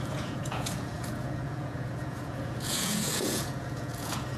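Zonas adhesive tape pulled off its roll, a short ripping hiss about three seconds in, with a light click near the start.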